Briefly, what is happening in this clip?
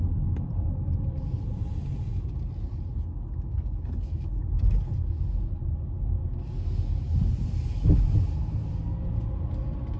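Honda CR-V driving, a steady low rumble of engine and road noise heard inside the car, with a couple of short knocks.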